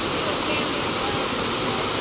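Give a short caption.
River water flowing in a steady, even rush.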